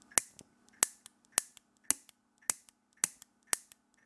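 A homemade shell-casing fireball pistol firing over and over. Its piezo lighter igniter gives about eight sharp snaps, roughly two a second, each followed by a fainter tick, as small puffs of fuel vapour pop alight.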